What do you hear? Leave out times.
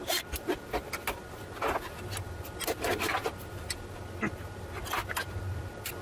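Handling noises from a solar inverter's case being moved about and opened on a workbench.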